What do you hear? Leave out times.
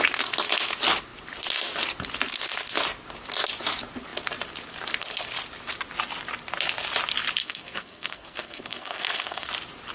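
Hands squishing and stretching a thick marshmallow floam slime full of foam beads, making an irregular string of sharp bubble pops and crunches.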